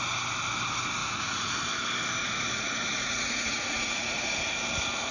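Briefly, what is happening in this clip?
Model gas-turbine engine of an RC jet helicopter, a scale EC-135, whining steadily at a high pitch as it hovers and sets down.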